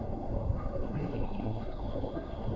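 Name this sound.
wild turkey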